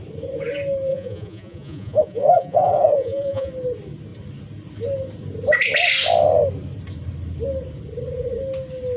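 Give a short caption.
Spotted dove cooing repeatedly: three loud phrases, each a couple of quick notes and a drawn-out coo, with softer falling coos between them. A short noisy burst comes with the third loud phrase.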